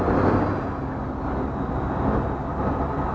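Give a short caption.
School bus engine running under load, heard from inside the cab, mixed with a steady rumble of body and road noise.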